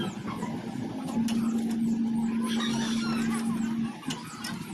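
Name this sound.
whine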